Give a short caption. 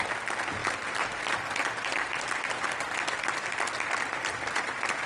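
Large crowd applauding: a steady wash of clapping, with individual nearby hand claps standing out sharply.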